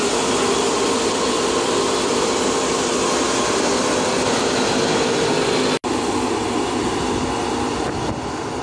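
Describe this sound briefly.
Tractor-driven threshing machine running steadily under load while threshing pearl millet, a loud continuous mechanical drone.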